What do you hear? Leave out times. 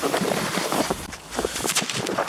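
Footsteps crunching on fresh snow at a walking pace.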